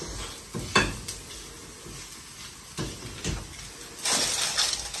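Spatula clinking and scraping on a flat griddle (tawa) while a gram-flour pancake cooks: one sharp clink about a second in, a couple of lighter knocks around three seconds in, and a burst of hiss near the end.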